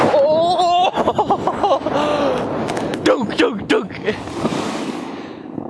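People's voices calling out and exclaiming without clear words, starting with a drawn-out rising call in the first second, over the scraping of a snowboard on snow.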